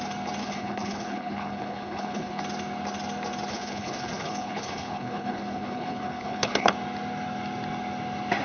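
Steady low hum with faint handling rustle, then three quick sharp clicks close together about two-thirds of the way through and a single click near the end, as plastic test probes are set down on a wooden desk.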